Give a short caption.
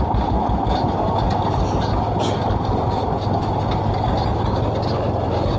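Diesel engine of a homemade grandong cart running steadily under way, with a fast low pulse.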